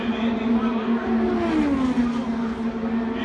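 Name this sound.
race car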